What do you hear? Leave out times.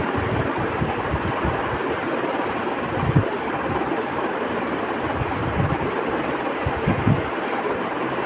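A metal spoon stirring and scraping pieces of fish in a kadai over a steady background hiss, with a few soft knocks of the spoon.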